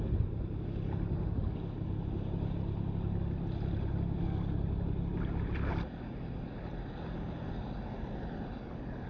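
Inboard motor of a passing tour boat running steadily, a low drone over lapping water. A sharp knock comes about five and a half seconds in, and the drone is quieter after it.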